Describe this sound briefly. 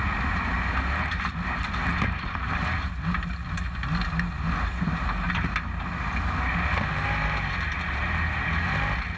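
Formula Offroad car's engine running hard under load as it climbs a steep slope, heard from a microphone mounted on the car.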